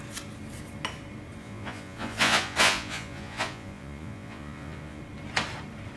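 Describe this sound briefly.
A thin, homemade aluminium-sheet windscreen being handled and wrapped around a brass Trangia alcohol burner, with light crinkling and scattered sharp clicks and crackles of the metal.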